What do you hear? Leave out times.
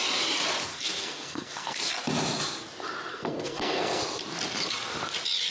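A gypsum drywall board being cut by hand: bursts of scraping, rasping strokes with short clicks. Later come a few deeper knocks and thuds as the board is handled.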